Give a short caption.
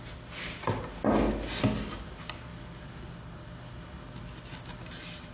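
Wooden panels being handled on a wooden workbench.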